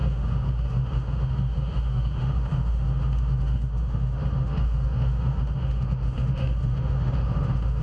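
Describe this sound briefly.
Steady wind rush and road rumble on a bike-mounted camera riding at speed in a road-race peloton, a loud, unbroken low rumble with the hiss of tyres on asphalt.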